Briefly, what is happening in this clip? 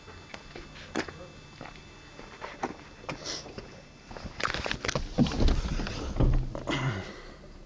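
Scattered clicks, knocks and rustling of someone getting into a car.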